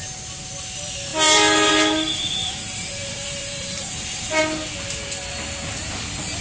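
CC 201 diesel-electric locomotive sounding its horn: one long blast about a second in, then a short toot about three seconds later, over the steady rumble of the train rolling past. Behind it a level-crossing warning alarm switches back and forth between two tones.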